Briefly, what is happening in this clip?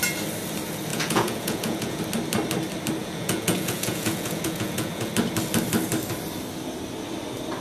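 Rice being tipped from a plastic colander into an aluminium pot of water on a gas burner.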